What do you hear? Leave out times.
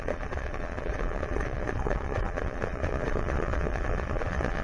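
Wind rushing over the microphone of a camera on a trotting sulky, with the rumble of the horse and sulky wheels on the dirt track, growing louder as the trotter picks up speed.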